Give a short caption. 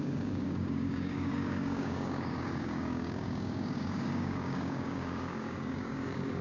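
Engines of microstock racing karts running at race speed on the track, a steady, loud engine drone.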